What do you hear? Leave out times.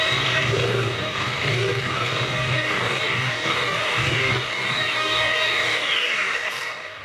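Old electric hand mixer beating an egg-and-sugar batter in a plastic bowl.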